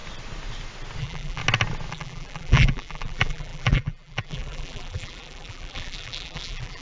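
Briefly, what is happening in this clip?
Wind buffeting the microphone as a low rumble, broken by sharp irregular knocks and clanks as the climber's gear and hands strike the steel ladder.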